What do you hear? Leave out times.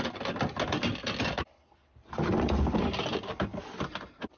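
Clattering and scraping as the cover is fitted onto a small breaker sub panel's box and handled.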